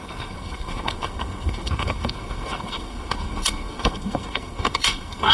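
Small plastic steering-wheel button and paddle-shifter parts handled and pressed together: faint scratching and light ticking, with two sharp clicks, one near four seconds in and one about five seconds in, as the paddle assembly's pins and clip snap into the button.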